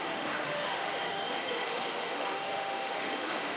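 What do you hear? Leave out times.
Indoor market hall ambience: a steady wash of echoing background noise with the murmur of shoppers' voices and a faint, steady high tone.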